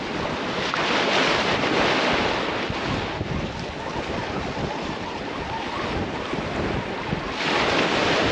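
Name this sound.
waves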